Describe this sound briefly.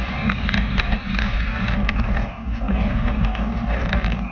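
Loud, steady wind buffeting and road rumble picked up by a camera mounted under the saddle of a moving bicycle.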